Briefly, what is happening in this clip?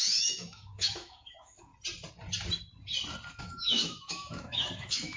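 Newly hatched pintagol chicks (goldfinch × canary hybrids) giving a run of short, high, squeaky cheeps, with rustling and clicks as hands handle them and their sisal nest.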